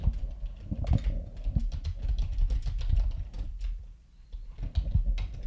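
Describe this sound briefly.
Typing on a computer keyboard: individual key clicks at an uneven pace.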